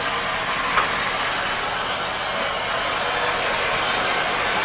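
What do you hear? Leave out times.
Steam locomotive hissing steadily as it moves slowly along the platform, with steam escaping from its cylinders.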